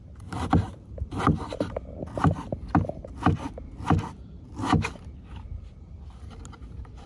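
Kitchen knife chopping tomatoes against a wooden cutting board: seven sharp chops about two-thirds of a second apart, then only faint light knocks for the last few seconds.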